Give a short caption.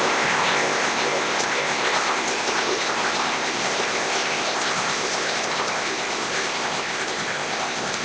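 Shallow rocky mountain stream running over stones.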